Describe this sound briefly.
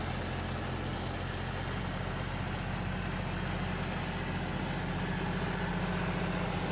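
John Deere tractor's diesel engine running steadily under load as it pulls and drives a super seeder (a rotary-tiller seed drill) sowing wheat.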